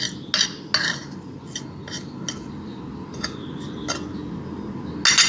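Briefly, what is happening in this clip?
Metal spoon clinking and scraping against a glass plate as it mashes small red chilies into seasoning powder: an irregular run of short clinks.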